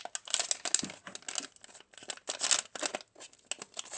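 Foil-plastic blind-bag wrapper crinkling as it is handled, in many irregular short bursts.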